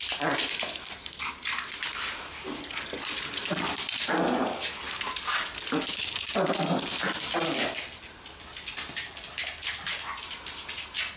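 Small Spitz dog playing with a ball, giving a series of short yips and growl-like sounds, loudest in the middle, among many small clicks of the ball and claws on the hard floor.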